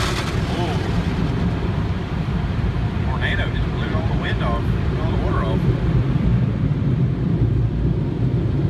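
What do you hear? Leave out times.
Automatic tunnel car wash heard from inside the car's cabin: a steady, loud low rumble of the wash machinery.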